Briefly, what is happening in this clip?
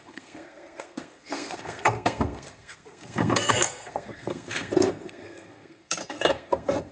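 Half-inch steel rebar clamped in a bench vise being bent with a steel bending bar.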